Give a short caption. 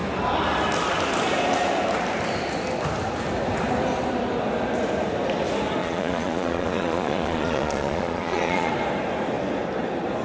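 Table tennis balls clicking against bats and the table during rallies: a string of short, sharp, light taps at irregular intervals, over a steady murmur of many voices in the hall.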